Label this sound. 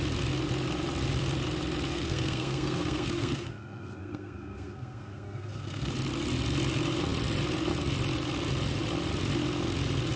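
sewing machine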